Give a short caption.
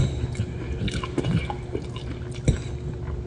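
Close-up chewing and slurping of noodles with mixed vegetables, with a few sharp clicks of a metal fork against the plate.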